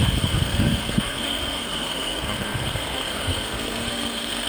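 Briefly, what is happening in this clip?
Onboard sound of a Traxxas Summit RC truck driving over a bumpy dirt track: its electric motor and gear drivetrain whine, rising and falling with the throttle, over a rumble of tyres and suspension with irregular knocks.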